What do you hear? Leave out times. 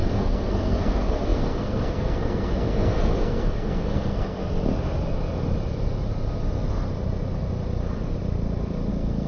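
KTM 390 single-cylinder motorcycle ridden at road speed, its engine note mixed with heavy wind rush on the onboard microphone. The engine pitch drops as the bike slows.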